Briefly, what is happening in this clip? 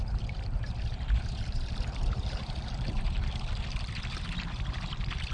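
Water trickling and lapping, with faint fine ticking, during a lure retrieve from a kayak.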